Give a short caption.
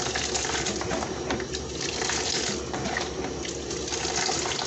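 Hands kneading and squeezing freshly grated coconut in a plastic basin to press out coconut milk: irregular wet squelches and splatters over a steady low hum.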